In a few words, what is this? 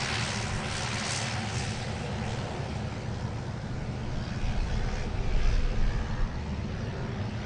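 aircraft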